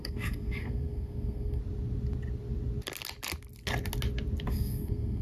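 Hands handling small plastic toy figures and their packaging close to the microphone: a few faint crackles, then a short burst of sharp crinkling and clicking a little past halfway, over a faint steady hum.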